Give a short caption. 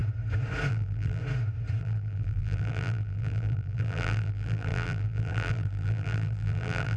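Dirt-track race car's engine running hard under racing load, heard loud from inside the roll-caged cockpit, with a steady low rumble.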